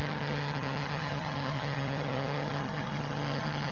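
Holden VB Commodore doing a burnout: its engine held at steady high revs while the rear tyres spin against the pad.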